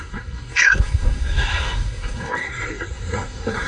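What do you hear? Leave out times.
Farm poultry calling: several separate calls.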